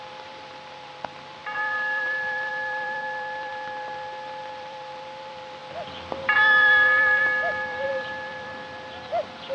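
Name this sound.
bell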